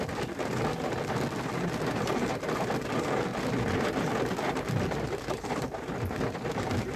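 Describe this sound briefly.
Steady rain falling on a window, a dense even hiss of many small drop impacts.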